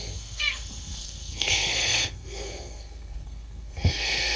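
A domestic cat gives one short, falling chirp-like meow less than a second in. Two stretches of soft hiss follow, one about one and a half seconds in and one near the end.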